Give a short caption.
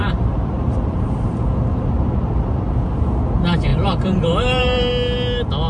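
Steady road noise of a car driving at highway speed, heard from inside the cabin: an even low drone with tyre hiss.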